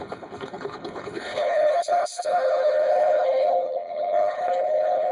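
Miniature steam locomotive chugging past in a fast, even rhythm. About one and a half seconds in, its chime steam whistle starts one long, steady blast of several tones at once, the loudest sound here.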